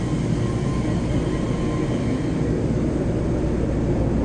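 Taiwan Railways EMU3000 electric multiple unit pulling out along the platform: a steady low rumble of the moving train.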